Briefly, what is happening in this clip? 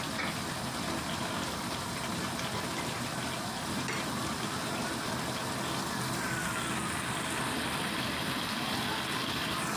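Cap cay vegetables simmering in a little broth in a nonstick wok, a steady sizzle.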